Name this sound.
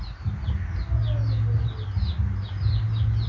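bird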